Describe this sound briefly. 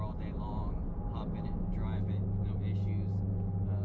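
Supercharged 6.2-litre LT4 V8 of a C7 Corvette Z06, built to about 1000 hp, heard from inside the cabin at light-throttle cruise as a steady low drone.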